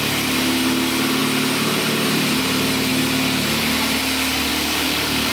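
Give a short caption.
Handheld electric drill boring through the truck's steel frame in two long runs.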